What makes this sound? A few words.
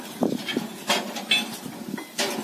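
metal blades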